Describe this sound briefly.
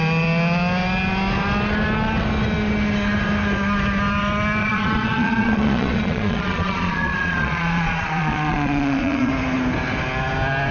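Rotax DSB two-stroke kart engine at racing speed, its pitch rising under throttle and dropping into corners again and again through the lap. Another kart's engine can be heard briefly alongside at moments.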